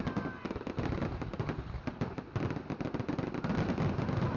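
Aerial fireworks display: shells bursting overhead with dense crackling and popping, many reports in quick succession.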